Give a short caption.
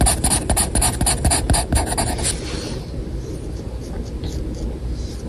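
Coloured pencil scratching on sketchbook paper: a few separate strokes.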